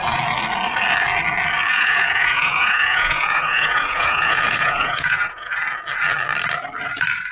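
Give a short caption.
Two marbles rolling down a plastic marble run: a continuous rolling rattle and scrape as they circle through plastic funnel bowls and drop through tubes, broken by sharp clicks where they hit the track.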